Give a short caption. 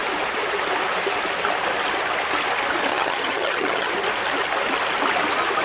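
Shallow stream running over a riffle of rocks and fallen branches: a steady rush of water that grows slowly louder.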